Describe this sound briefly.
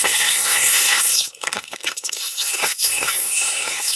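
Angle grinder with a cutting disc slicing through a rusted steel outer sill: a high, squealing whine that wavers in pitch, in several cuts with short pauses between them.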